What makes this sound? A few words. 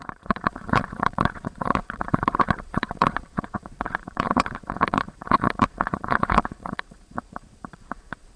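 camera handling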